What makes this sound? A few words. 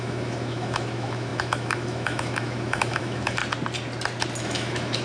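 clicks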